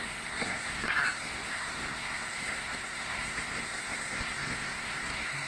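Ridge gourd, tomato and potato sizzling steadily in hot oil in a kadai while they fry, with a brief scrape of a metal spatula against the pan about a second in.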